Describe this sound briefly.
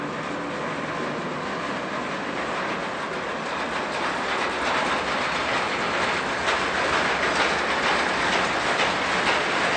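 A long freight train of tank wagons and covered wagons rolling past behind two VR Sr1 electric locomotives.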